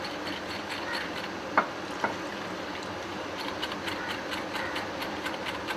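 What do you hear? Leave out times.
Wire whisk beating a liquid egg-and-milk custard mixture in a glass measuring jug: rapid, even clicking of the wires against the glass over a steady hiss.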